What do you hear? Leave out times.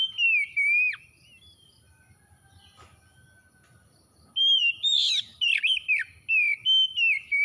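Oriental magpie-robin singing.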